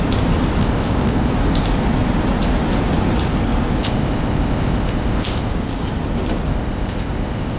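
Low steady room noise with a few scattered sharp little clicks and crinkles from a child handling and sucking a freeze pop in its plastic sleeve.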